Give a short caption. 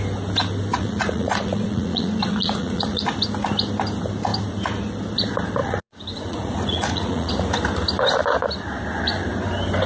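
Cheena Aseel hen with her newly hatched chicks in a coop: chicks peeping amid many small taps and clicks.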